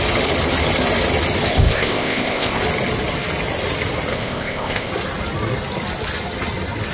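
Steady rushing noise, easing off slightly toward the end.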